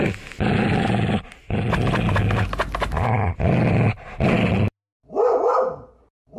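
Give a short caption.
Dog growling in a string of short rough bursts.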